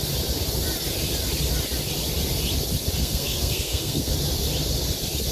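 Wind buffeting the microphone as a steady, gusty low rumble, with a few faint bird chirps in the middle.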